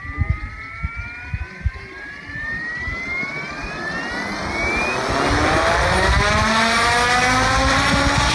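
Electric MSH Prôtos Max V2 RC helicopter spooling up: the motor and gear whine rises in pitch for about six seconds, then holds steady while the main rotor's whoosh grows steadily louder.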